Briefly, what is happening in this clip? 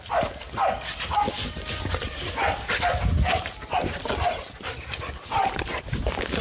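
Two young Rottweilers making many short, falling yips and whines while they play and jump on a person.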